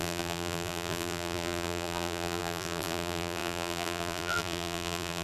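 Steady low rumble of the empty cabin of a parked Boeing 747 jumbo jet, with two faint clicks about three seconds in.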